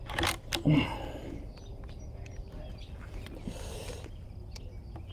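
Cartridge boxes and rifle cartridges being handled on a shooting bench: a few sharp clicks and rattles in the first second, then faint small ticks and rustling.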